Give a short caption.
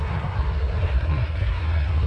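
Twin turbofan jet engines of a JASDF U-4 (Gulfstream IV) throttling up as the jet rolls along the runway, likely for takeoff.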